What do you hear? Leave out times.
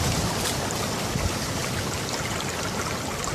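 Steady rushing sound of flowing water.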